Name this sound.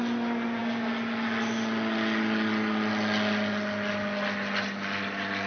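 aircraft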